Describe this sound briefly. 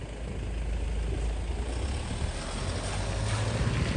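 A motor vehicle passing on a city street.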